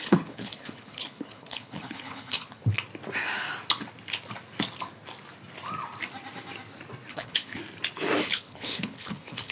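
Close-up eating sounds of two people eating rice and chicken by hand: chewing, mouth noises and light clicks of fingers against steel plates, with two louder, noisier sounds about three and eight seconds in.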